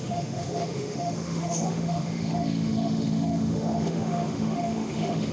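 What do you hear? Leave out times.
Birds calling in the background.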